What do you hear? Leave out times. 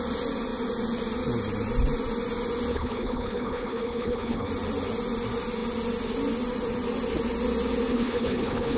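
A colony of honeybees buzzing steadily around a bare hand at their wooden hive box, a low even hum.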